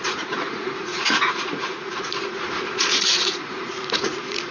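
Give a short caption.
Cardboard matchbox handled on a table, its tray filled with salt.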